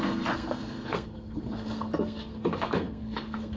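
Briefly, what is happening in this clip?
Sheets of paper being handled and shuffled: scattered light rustles and clicks, with acoustic guitar strings ringing faintly underneath.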